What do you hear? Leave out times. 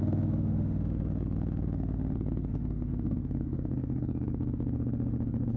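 Triumph Scrambler 1200 XC's 1200 cc parallel-twin engine running under the rider.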